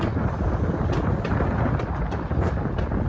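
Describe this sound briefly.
Wheels of a High Speed Train set's Mark 3 coaches running over the track, with many sharp clicks over rail joints and pointwork and bouts of wheel squeal, heard from an open window of the moving train.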